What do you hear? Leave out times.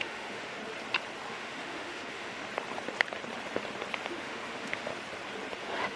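Steady rush of a flowing stream, with scattered light clicks and taps as small objects (a wooden incense holder, a plastic pouch) are handled and set down on rock.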